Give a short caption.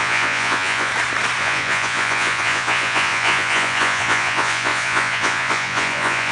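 Audience applauding, many hands clapping at a steady, even level, with a steady low hum underneath.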